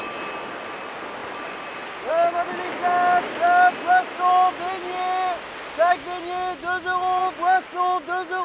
Berck - Plage
Ambiance estivale